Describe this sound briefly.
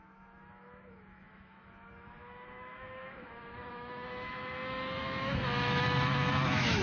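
Honda CBR1000RR sport bike's inline-four engine approaching under acceleration, shifting up a few times as it grows steadily louder.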